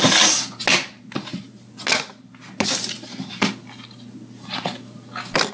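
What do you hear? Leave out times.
A phone being smashed against a tabletop by hand: a string of sharp knocks and cracks at irregular intervals, some coming in quick clusters.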